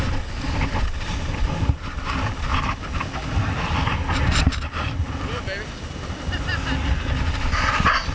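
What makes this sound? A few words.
wind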